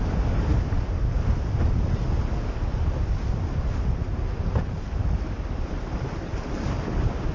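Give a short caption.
Whitewater rapids rushing and breaking around a canoe running a river at medium to high flow.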